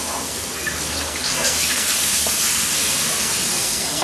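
Lobster sizzling and steaming in a wok over a gas wok burner, whose steady low rush runs beneath, with a few sharp knocks of the metal ladle against the wok.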